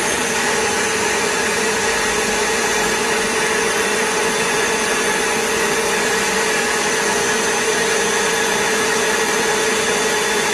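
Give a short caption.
Milwaukee PACKOUT wet/dry vacuum switched on at high speed.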